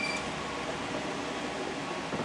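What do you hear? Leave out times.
Steady whir of a wide-format printer's cooling fans.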